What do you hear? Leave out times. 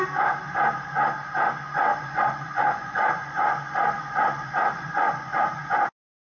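Sound-fitted Hornby LMS Black Five model steam locomotive running on a rolling road.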